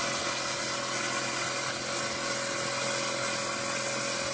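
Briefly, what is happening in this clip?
Handheld plasma cutter cutting steel plate, a loud steady hiss with a faint hum.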